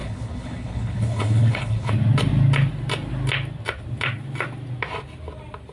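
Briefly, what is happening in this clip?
Kitchen knife chopping garlic finely on a wooden cutting board.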